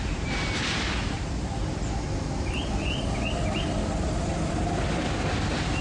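Outdoor ambience: a steady low rumble with a few short high chirps, four in quick succession about two and a half seconds in and a couple more near the start and end.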